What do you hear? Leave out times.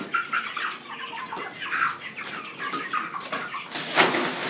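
A flock of chickens clucking and peeping continuously, many short calls overlapping.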